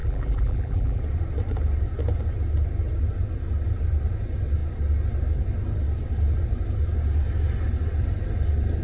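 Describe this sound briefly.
Combine harvester running while picking corn: a steady low rumble.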